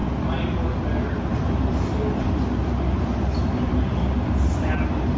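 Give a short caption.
Steady low rumble of a large hall with indistinct voices of onlookers, and a few faint light clicks and taps.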